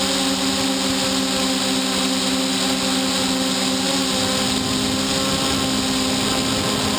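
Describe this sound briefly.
Hexacopter's electric motors and propellers humming steadily in flight, heard from the onboard camera, over a constant hiss. The pitch wavers slightly a few times as the motors adjust speed.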